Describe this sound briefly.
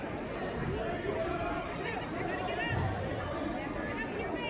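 Crowd chatter: a steady babble of many voices talking over one another at once.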